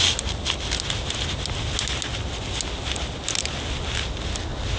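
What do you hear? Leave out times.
Wood cracking and snapping in sharp, irregular clicks.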